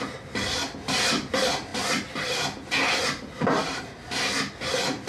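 A traditional Chinese wooden hand plane (刨子) with a dull iron scraping along soft pine in quick repeated strokes, about two a second, taking thin shavings. There is one sharper knock a little past halfway.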